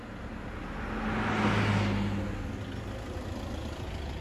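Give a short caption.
Toyota Innova with a 2494 cc turbocharged diesel engine driving past.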